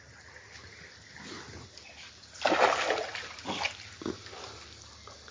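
A dog wading through a shallow creek, splashing the water: faint at first, then a burst of splashing about two and a half seconds in, followed by a few smaller splashes.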